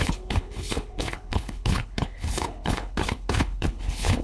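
A deck of oracle cards being shuffled by hand, the cards snapping and slapping against each other in quick, irregular strokes, about five a second.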